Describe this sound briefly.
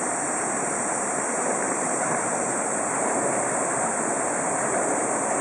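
Steady rushing of the Jōganji River flowing past the station, with a few brief sharp clicks.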